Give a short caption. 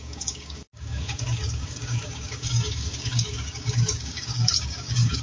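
Rain pattering and dripping over the low hum of a diesel locomotive's engine running close by.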